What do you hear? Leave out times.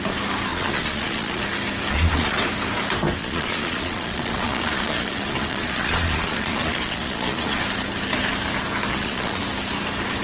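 Pasta and a creamy sauce simmering hard in a stainless-steel skillet over a high gas flame, a steady hiss with a faint low hum under it, as the sauce reduces and thickens.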